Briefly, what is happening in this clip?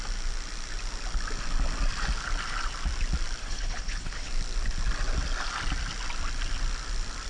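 Kayak paddle strokes: blades dipping and pulling through the water at an uneven pace, with splashing and water washing past the hull, over a steady low rumble.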